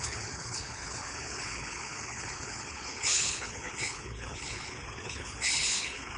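Steady engine and road noise heard from inside a moving vehicle's cab, with two short bursts of hiss about three and five and a half seconds in.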